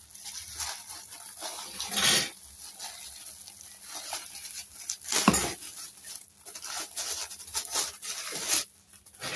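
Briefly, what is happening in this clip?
Cardboard box flaps and plastic wrapping rustling and crinkling as a miniature stainless-steel toy kitchen set is unpacked, with scattered light clinks and taps of the small steel cups, pots and spoons being handled and set down.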